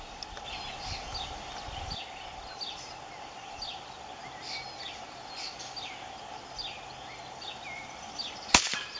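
A single rifle shot, one sharp crack about eight and a half seconds in, that drops a rabbit. Before it, small birds chirp with short falling calls.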